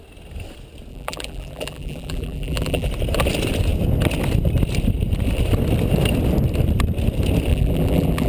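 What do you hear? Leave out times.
Transition TR250 mountain bike riding fast down a dirt trail: a heavy rumble of tyres and wind buffeting the microphone, with many sharp clicks and rattles from the chain and frame over the bumps.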